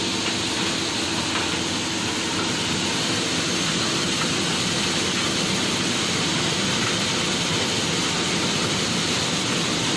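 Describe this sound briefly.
Dal mill running steadily with pulses feeding through it: a loud, even mechanical noise with a constant hum and a few faint clicks.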